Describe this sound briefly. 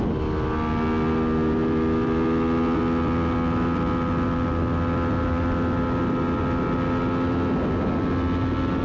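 Aprilia RS 660's parallel-twin engine through an SC Project CR-T exhaust, heard on board while riding.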